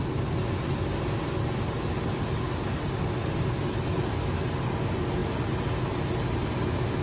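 Steady drone of a helicopter's engines and rotor, heard from on board, with an even hiss over it.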